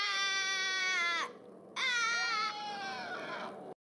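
A person's high-pitched screaming cries: two long wails of about a second and a half each, the first dropping in pitch as it starts and then holding, the second wavering and then fading.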